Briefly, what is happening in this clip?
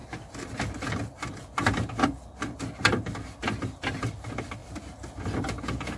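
A bolt being undone from the plastic trim under a car's steering column: irregular clicking and rattling of a hand tool on the fastener and the trim panel.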